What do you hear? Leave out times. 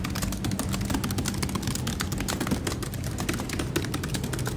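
Rapid, continuous typing on a laptop keyboard: many quick, irregular key clicks over a low steady hum.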